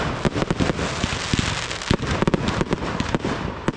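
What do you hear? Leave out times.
Professional fireworks display.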